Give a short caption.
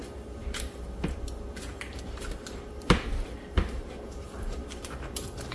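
Hands pressing and patting a crumbly buttery oat crumb base into a parchment-lined metal cookie sheet: faint, irregular soft clicks and crackles of oats and paper.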